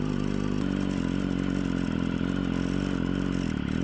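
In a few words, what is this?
motorcycle engine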